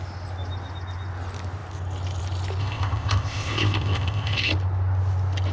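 Spinning reel being cranked to bring back a cast lure, with scattered clicks and ticks over a steady low hum.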